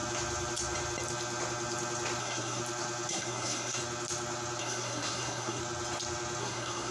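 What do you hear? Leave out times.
Eating sounds of someone eating fried chicken and bread by hand: irregular small clicks and smacks of chewing and fingers on a plate, over a steady hum.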